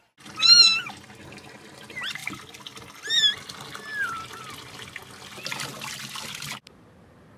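A kitten mewing in high, wavering cries, about four of them, the first the loudest, over a steady rush of running water like a tap. The sound stops abruptly about six and a half seconds in.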